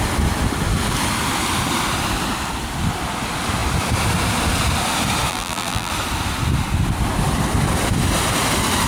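Lake waves breaking and washing against the shore, with wind buffeting the microphone. A wave washes in louder near the end.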